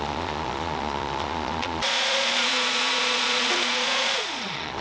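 A steady low hum, then about two seconds in a power tool's motor cuts in with a loud hissing rush and a steady whine. About four and a half seconds in it is switched off and its pitch falls as it spins down.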